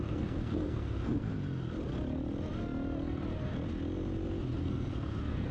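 2017 KTM 350XC-F's 350 cc single-cylinder four-stroke engine revving hard under race riding, its pitch rising and falling repeatedly with throttle and gear changes.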